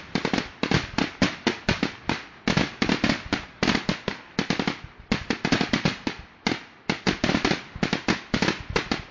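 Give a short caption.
Aerial fireworks shells bursting.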